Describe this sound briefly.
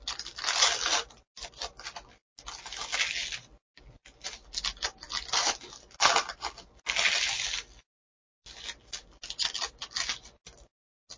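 Foil trading-card pack wrappers crinkling and tearing open by hand, with the cards inside being handled. The sound comes in irregular crackling bursts with short silent gaps between.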